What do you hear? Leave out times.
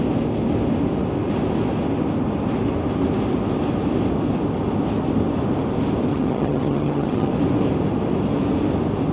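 Steady road noise inside a car's cabin at highway speed, tyres and engine giving an even, low rumble.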